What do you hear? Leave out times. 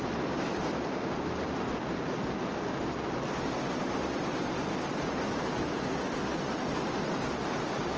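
Steady loud rush of flowing water echoing in a limestone cave, unchanging throughout.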